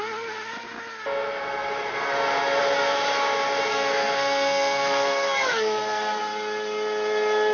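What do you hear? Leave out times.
Kart cross buggies' high-revving motorcycle engines racing flat out, revving to around 16,000 rpm. The engine note climbs and drops with throttle and gear changes.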